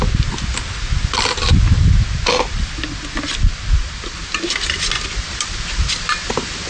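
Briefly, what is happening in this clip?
Camp cooking gear being handled: scattered clicks, clinks and knocks, with irregular low bumps and rumbles underneath.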